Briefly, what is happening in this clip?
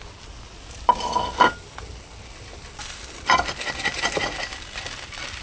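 Food sizzling faintly in a pan, broken by a handful of sharp clinks and knocks of utensils on the pan and dishes.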